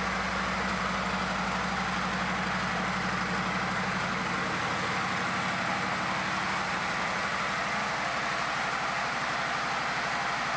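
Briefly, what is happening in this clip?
2017 Harley-Davidson Street Glide's Milwaukee-Eight 107 V-twin being started.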